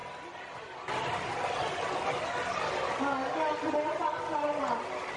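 An announcer's voice over a loudspeaker, calling out customers' names to take their tables. It starts suddenly about a second in, with some words drawn out.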